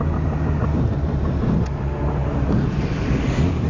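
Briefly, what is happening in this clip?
Kawasaki Z750's inline-four engine heard on board while riding, climbing in pitch again and again as it accelerates through the gears, over steady wind rush.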